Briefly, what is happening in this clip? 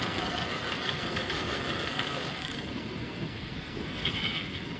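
Paramotor engine and propeller running steadily on the landing approach.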